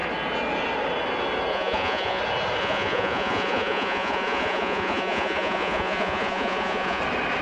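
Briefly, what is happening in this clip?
Twin rear-mounted turbofans of a large business jet.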